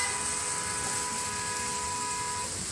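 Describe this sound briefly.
Street traffic on a wet, slushy road.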